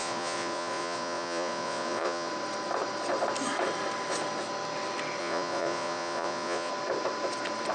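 Scattered light clicks and taps as a gloved hand works a spin-on hydraulic oil filter, trying to start it on its threads, over a steady background hum.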